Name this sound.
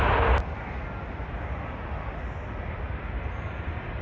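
jet airliner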